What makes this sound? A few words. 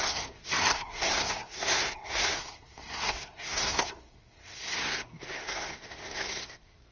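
crosscut saw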